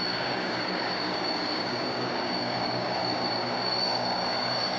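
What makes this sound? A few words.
turboprop aircraft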